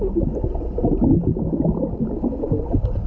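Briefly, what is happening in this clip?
Muffled underwater bubbling and gurgling in a swimming pool, heard through a submerged GoPro: air bubbles and swimmers churning the water, with the sound dull and lacking highs.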